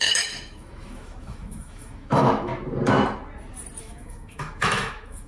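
A metal spoon clinking on a ceramic plate and dishes knocked and set down: five or so separate clinks and knocks, the two loudest about three quarters of a second apart midway through.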